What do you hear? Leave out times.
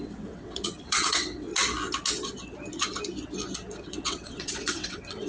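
Light clicks and knocks of small plastic doll parts being handled and fitted, about five of them spread out, over a steady low background sound.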